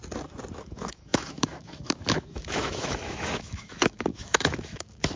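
Key scraping along the seam of a cardboard box, slitting the plastic packing tape: irregular scratching and crackling of tape and cardboard with many sharp clicks.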